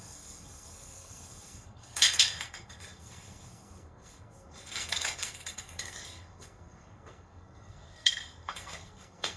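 Aerosol spray-paint can hissing steadily, cutting off about one and a half seconds in. Then scattered metallic clinks and rattles from the can being handled, loudest just after the spray stops and again near the end.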